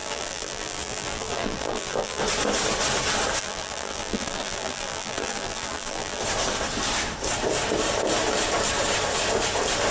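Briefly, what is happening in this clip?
Shaving brush swirling shave-soap lather on a stubbled face: a faint, steady rubbing with a few small crackles.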